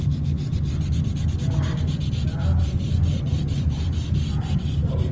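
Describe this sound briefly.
Graphite pencil shading on paper.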